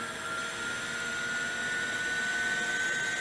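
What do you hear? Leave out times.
Vario EC135 scale model helicopter spooling up on the ground: a whine that climbs slowly and steadily in pitch and grows louder.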